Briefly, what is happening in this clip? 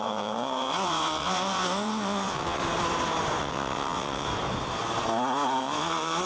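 KTM 125 SX two-stroke single-cylinder engine running hard under throttle while riding, its pitch climbing and dropping as the throttle opens and closes, with two main climbs.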